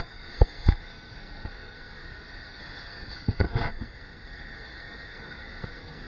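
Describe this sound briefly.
Steady wash of surf and wind, broken by a few sharp knocks.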